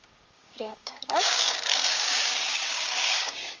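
Domestic knitting machine carriage pushed once across the needle bed, knitting a row: a steady sliding and rattling rush that lasts about two seconds and stops abruptly.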